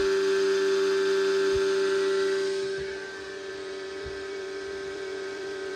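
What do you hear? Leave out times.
Mitsubishi FR-A740 variable-frequency drive running under test: a steady electric motor whine with a strong hum tone and many overtones.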